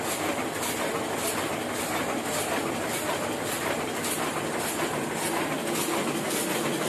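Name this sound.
printing press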